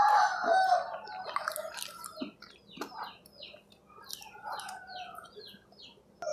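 A chicken calling loudly for about a second and a half at the start. Small birds then chirp in quick, short falling notes, with a few light clicks in between.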